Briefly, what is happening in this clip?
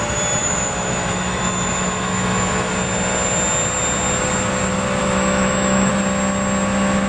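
Porsche 911 GT3 Cup race car's flat-six heard from inside the cockpit at full throttle.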